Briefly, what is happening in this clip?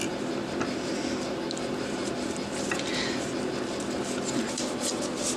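Scattered light metallic clinks and clicks of hand tools (a tap wrench, a T-handle hex key) and a cast-iron part being handled on a steel fixture plate, over a steady low hum.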